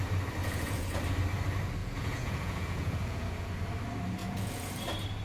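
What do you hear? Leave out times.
Industrial sewing machine stitching a collar seam.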